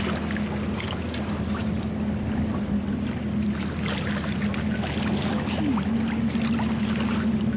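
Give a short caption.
Wind on the microphone and water noise aboard a small sailboat, with a steady low hum underneath and a few faint knocks.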